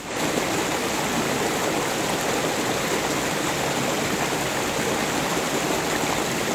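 Shallow rocky stream rushing and babbling over small cascades, a steady watery hiss. It gets suddenly louder about half a second in and drops back about a second before the end.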